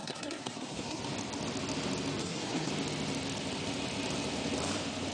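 Engines of vintage race cars rumbling as several cars drive past one after another on a dirt track. The sound grows louder in the second half as a car passes close by.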